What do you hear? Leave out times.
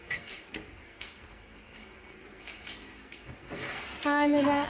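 Steel plates of a rubber-stamp vulcanizing press knocking and scraping as the loaded plate tray is slid in by its handles.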